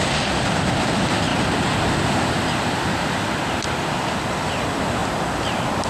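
Steady wind on the microphone over the wash of gentle ocean surf, with a few short sharp ticks.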